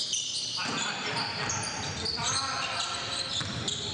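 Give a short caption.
Voices in a large gym over the thumps of a basketball being dribbled on the hardwood court.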